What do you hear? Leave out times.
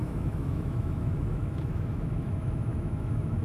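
Steady low rumble of a car's engine and road noise, heard from inside the cabin as the car moves slowly along.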